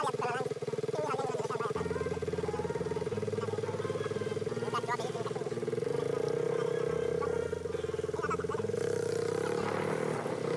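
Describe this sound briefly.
Motorcycle engine running with a steady drone that swells louder a couple of times, with voices in the street.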